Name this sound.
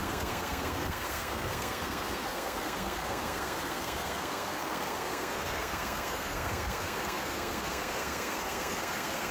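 river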